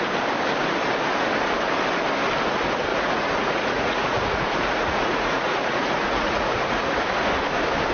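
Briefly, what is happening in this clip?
Shallow, fast river rushing over stones and boulders.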